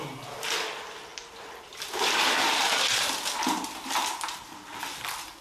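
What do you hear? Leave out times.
Hand tools scraping and knocking in wet concrete as it is mixed and worked for a shower slab.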